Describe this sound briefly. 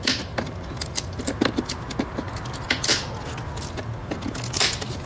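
Plastic grille tabs of a 2010 Toyota Camry upper grille clicking and snapping as a flathead screwdriver pries them out of the bumper cover: a dozen or so sharp clicks at irregular intervals.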